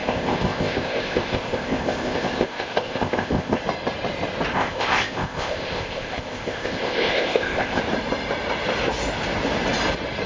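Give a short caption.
Loaded freight wagons of a broad-gauge (1520 mm) train rolling past, steady and loud, their wheels clacking rhythmically over the rail joints, with a few sharper clanks along the way.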